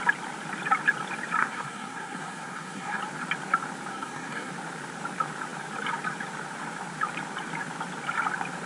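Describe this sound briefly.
Underwater ambience heard through a GoPro in its waterproof housing.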